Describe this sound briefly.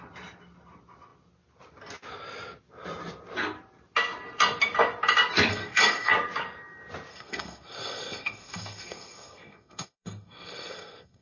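Irregular metallic knocks, clatters and scrapes as square steel tubing is handled and shifted in a bench vise.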